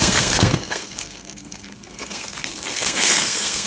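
Crinkling, rustling handling noise with a few sharp knocks in the first second, then scattered crackles.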